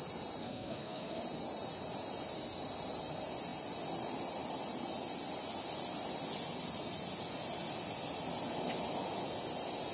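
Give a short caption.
Steady, high-pitched chorus of insects buzzing, with a faint low outdoor rumble underneath.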